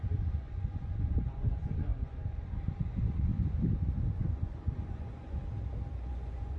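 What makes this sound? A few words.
pergola motor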